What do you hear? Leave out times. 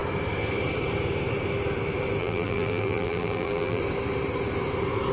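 Auxiliary power unit of a parked Airbus A319 jet airliner running.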